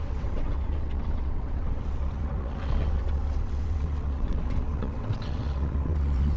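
A charter fishing boat's engine running steadily: a low rumble with a constant hum over it.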